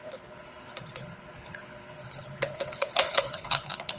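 Plastic bottle packed with dry wood chips crackling and clicking as a hand grips and turns it, a few scattered clicks and then a quick flurry in the second half.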